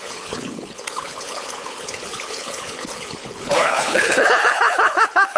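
Swimming-pool water lapping and trickling. About three and a half seconds in, water splashes at the pool's edge and loud, excited human voices break out in rapid repeated calls.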